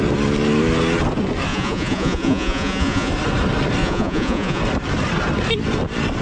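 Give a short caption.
Sur-Ron Ultra Bee electric dirt bike ridden hard over a rough, rocky trail, heard from on board: a motor whine that rises and falls in pitch with the throttle, over the rush of wind and tyres on dirt and stones, with scattered knocks from the rough ground.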